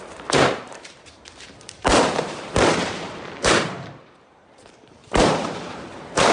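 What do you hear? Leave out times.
A 60-shot multi-colour sky shooter firework firing its shots one after another.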